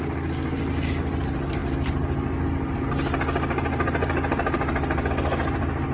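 An engine idling steadily: a low hum with a fast, even pulse that holds without change.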